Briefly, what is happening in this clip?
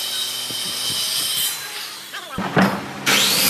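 Power saw cutting a thick wooden plank in two long passes with a pause between.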